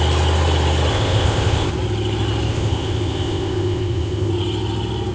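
Rock buggy's engine running hard under load as it climbs a steep rock slope. It drops to a lower, steadier level a little past one and a half seconds in.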